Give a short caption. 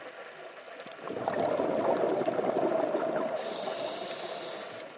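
Scuba diver's breathing heard underwater through the regulator.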